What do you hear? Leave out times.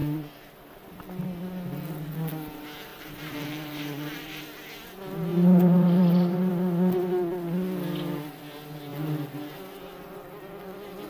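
Bumblebee wing buzz, a low hum that swells and fades again and again as bees fly close.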